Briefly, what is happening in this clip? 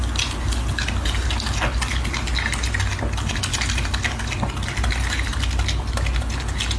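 Raccoon chewing cherries: faint, irregular wet smacking and clicking of its mouth, over a low steady hum.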